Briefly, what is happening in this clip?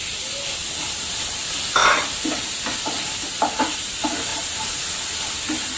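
Chopped tomato and onions sizzling in hot oil in a non-stick pan, stirred with a wooden spatula that scrapes and knocks against the pan a few times.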